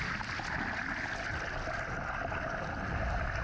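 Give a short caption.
Muffled, steady rushing and gurgling of water heard through a camera held under the surface, with a low rumble beneath it.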